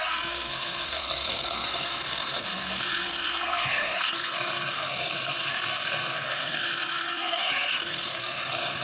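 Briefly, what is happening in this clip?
Small bench drill press motor starts suddenly and runs with a steady whine.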